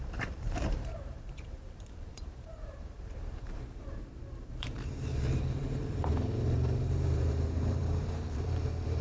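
Small metal tattoo machine being handled with gloved hands: sharp clicks and knocks of its parts, with a steady low hum coming in about halfway through.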